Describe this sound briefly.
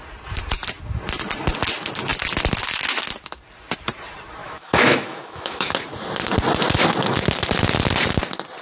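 Small Diwali firecrackers going off: two long runs of rapid crackling.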